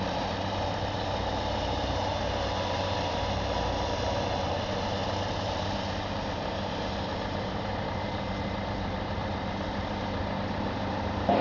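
Diesel engine of a demolition excavator running steadily. Two louder crashes come near the end as the machine breaks into the building.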